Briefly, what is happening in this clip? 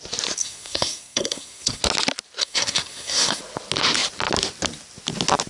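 Handling noise: fabric rustling and rubbing against the phone's microphone as it is moved under a sheet, with many sharp clicks and knocks.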